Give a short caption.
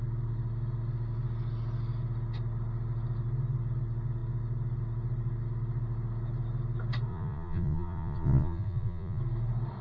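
Heavy tow truck's engine idling steadily with a low, even hum.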